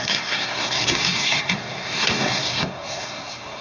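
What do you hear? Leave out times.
A steering wheel cover being stretched and worked onto a car's steering wheel: faint rustling and scraping of the cover against the rim.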